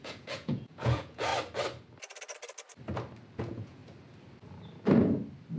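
Knocking and rubbing as a clear plastic windshield is worked loose from a boat's console, with a short run of rapid ticking a little past one and a half seconds in and two louder thumps near the end.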